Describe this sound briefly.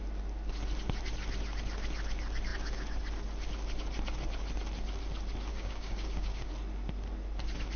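Palms rubbing back and forth, rolling two overlapped, teased-out ends of wool yarn together to felt them into one strand (a felted join), with several short pauses.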